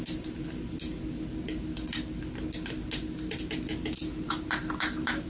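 Light, irregular clicks and taps of a metal tool and small parts against the aluminium body of a Honeywell VR9205 gas valve as it is taken apart by hand, over a faint steady hum.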